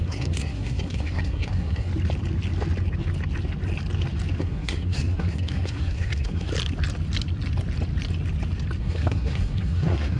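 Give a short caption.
Pigs munching freshly cut water spinach close up: a dense run of wet chewing, small crunches and leaf rustling, over a steady low hum.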